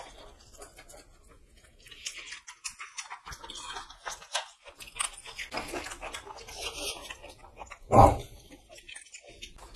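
Close-up mouth sounds of eating chow mein noodles and an egg roll: irregular wet chewing, smacking and slurping. About seven and a half seconds in there is one short, loud low sound.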